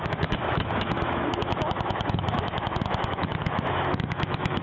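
Continuous blank small-arms fire from a WWII battle reenactment, a dense crackle of many shots a second.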